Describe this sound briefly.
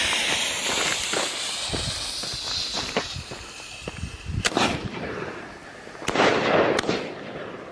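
Outlaw Pyrotechnics 'Showtime' 500-gram, 20-shot fireworks cake firing.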